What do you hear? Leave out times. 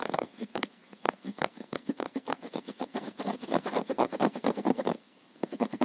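A fabric toy mouse and its feathery tail brushing and scraping right against the microphone: quick, irregular scratchy rustling with a few short breaks.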